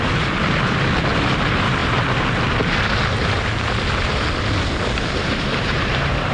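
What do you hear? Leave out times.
A German Luge 115 wooden toboggan running down a packed-snow sled run: a steady rumbling rush of the runners on the snow, mixed with air rushing past the camera microphone.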